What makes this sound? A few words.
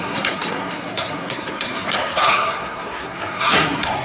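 hammer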